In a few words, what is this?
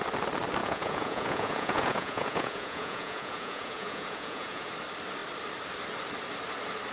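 wind noise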